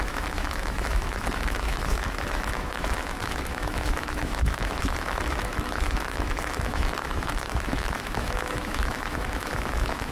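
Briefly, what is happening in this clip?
Steady rain falling and pattering in many small drops, over a constant low rumble.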